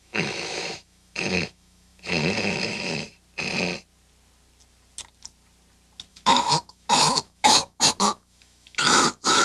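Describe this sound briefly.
A man snorting and clearing his nose and throat in a series of loud, separate bursts.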